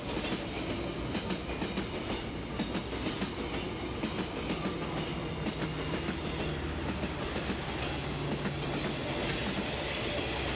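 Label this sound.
train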